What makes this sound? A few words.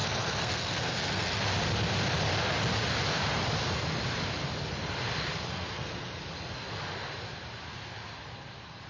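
jet engine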